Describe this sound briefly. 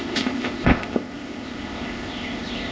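Log rounds being shifted by hand.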